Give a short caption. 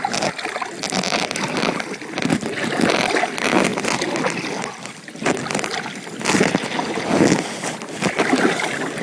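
Kayak paddle strokes.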